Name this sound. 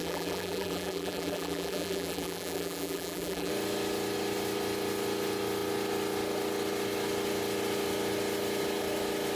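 electric motor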